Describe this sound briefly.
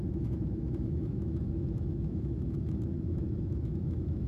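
Cabin noise of a Boeing 777-300ER climbing out: its GE90 engines at climb thrust and the airflow around the fuselage make a loud, steady low rumble, heard from inside the passenger cabin, with a faint steady tone above it.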